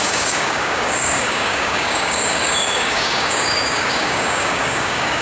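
Barred owlet giving several short, faint, high-pitched squeals over a steady outdoor hiss.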